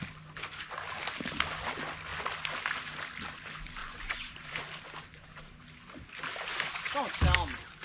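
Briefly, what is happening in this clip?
Water lapping and sloshing against the hull of a fibreglass bass boat under a steady low hum.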